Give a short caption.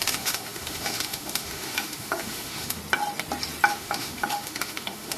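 Mustard seeds, chana dal, green chillies and curry leaves frying in hot ghee in a nonstick pan, sizzling while a wooden spatula stirs and scrapes through them, with scattered small clicks and pops.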